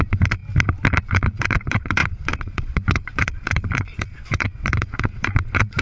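Rapid, irregular clattering knocks and thumps, about five or six a second, from a player running in airsoft gear: footfalls on wood-chip mulch, with the helmet-mounted camera and kit rattling at every step.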